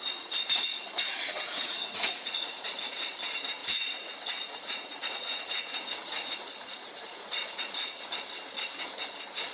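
Automatic sticker labeling machine and its bottle conveyor running, the motors giving a steady high whine. Glass bottles clink and knock against each other as they are pushed along in a line, with a few sharper knocks in the first four seconds.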